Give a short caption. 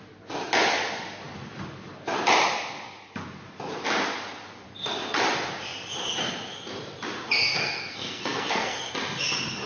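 Squash ball struck by a racket against the court walls.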